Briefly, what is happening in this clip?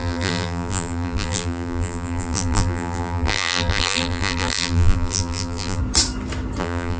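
Small LEGO plastic bricks being handled and pressed together.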